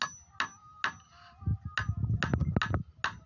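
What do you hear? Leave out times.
Claw hammer driving steel nails into a wooden strip.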